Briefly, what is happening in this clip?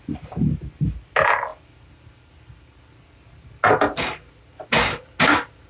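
Kittens playing on a carpeted floor.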